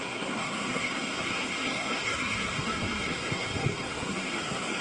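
Single-burner propane camp stove burning steadily under a kettle, a constant rushing hiss with a low rumble.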